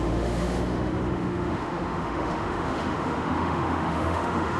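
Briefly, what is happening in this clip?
A car driving along a road: steady engine and tyre noise with a low rumble.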